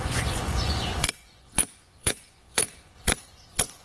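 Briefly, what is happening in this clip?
Ball-peen hammer striking a grommet-setting die, driving a grommet into a canvas tarp.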